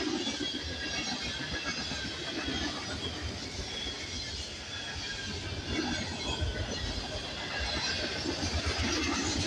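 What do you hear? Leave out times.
Freight cars of a fast-moving Norfolk Southern freight train rolling past close by: steel wheels clattering over the rail in a recurring rhythm, with a thin high squeal from the wheels.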